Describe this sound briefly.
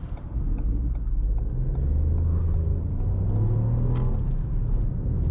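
Ford Fiesta 1.0 EcoBoost three-cylinder turbo petrol engine heard from inside the cabin as the car accelerates.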